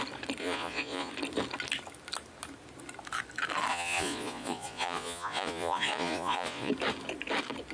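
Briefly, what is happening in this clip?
Close-miked chewing of raw coconut palm weevil larvae (coconut worms) dressed in fish sauce: a fast, dense run of mouth clicks and crunchy bites.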